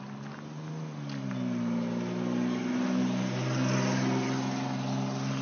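A motor vehicle's engine running steadily close by, its low hum growing louder to a peak about four seconds in, then easing off. The pitch steps down slightly about a second in and again near the end.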